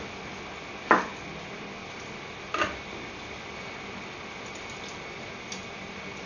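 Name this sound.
metal dish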